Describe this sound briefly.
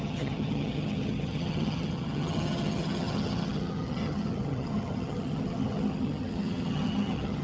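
Steady low rumbling background noise, like road traffic or an engine running.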